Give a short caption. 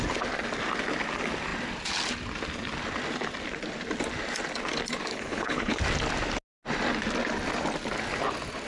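Commencal Meta HT hardtail mountain bike ridden over a rough dirt trail: tyres rolling on gravel and earth, with frequent rattles and knocks from the bike, and wind buffeting the microphone.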